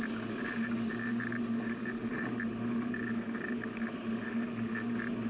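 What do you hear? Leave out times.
Steady mechanical hum at an unchanging pitch over a rushing noise, with a few brief swells of higher hiss.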